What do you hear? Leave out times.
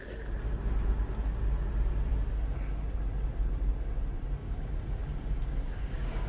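A car driving, heard from inside the cabin.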